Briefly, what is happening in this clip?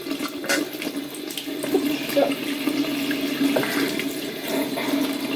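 Tap water running steadily into a bathroom sink, with a steady low hum under it.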